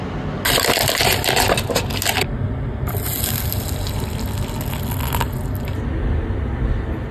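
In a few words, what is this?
water pouring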